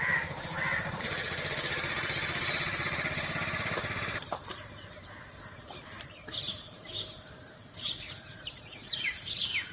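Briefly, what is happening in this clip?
Birds chirping and calling, many short high calls throughout.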